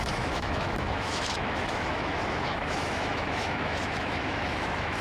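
Wind buffeting the microphone, a steady low rumble, with a few short scratchy clicks in about the first second and a half.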